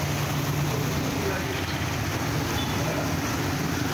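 Muddy floodwater in a swollen seasonal river rushing and churning white over a broken concrete ledge: a loud, steady rush with a low steady hum underneath.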